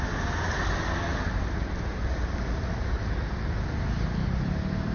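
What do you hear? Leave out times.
Road traffic with wind on the microphone.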